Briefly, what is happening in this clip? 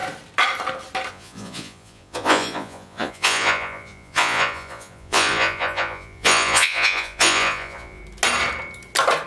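Repeated sharp chopping strikes, each with a short metallic ring, coming in quick runs: a heat-treated machete blade chopping into a wooden batten clamped in a vise, testing the edge. Before that there is a steady hum with two single sharp knocks.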